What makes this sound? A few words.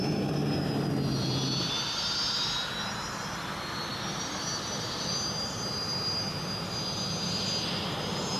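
turbine engine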